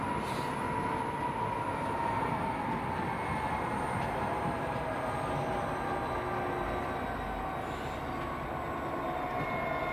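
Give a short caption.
A pair of EMD SD50-2 diesel locomotives pulling tank cars at low speed through curved yard track: a steady diesel rumble under long, drawn-out wheel squeal from the curves. Several short hissing bursts come through as they go.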